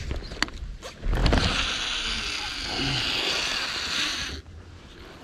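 A fishing reel whirring steadily for about three seconds, starting about a second in with a low thump and cutting off abruptly, after a few light clicks.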